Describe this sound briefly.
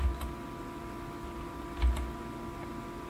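Computer keyboard keys and mouse buttons clicking a few separate times, two quick taps close together.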